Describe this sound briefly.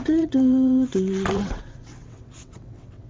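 A woman humming a short tune of four held notes.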